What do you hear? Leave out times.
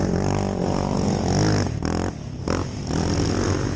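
Sport quads, one of them a Suzuki LTZ 400 fitted with a swapped-in Yamaha Raptor 700 single-cylinder engine, revving hard as they pass close by one after another. The engine pitch rises and falls with the throttle and gear changes, and each pass-by brings a loud surge.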